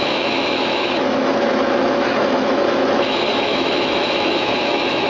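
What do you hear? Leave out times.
Daewoo Puma 10HC CNC lathe turning a metal part dry, its spindle running with a steady hum.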